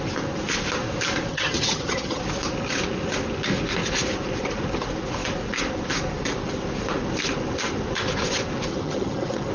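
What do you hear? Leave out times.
A tarot deck being shuffled by hand. The cards make sharp, irregular flicks and snaps in quick clusters, with brief pauses between handfuls.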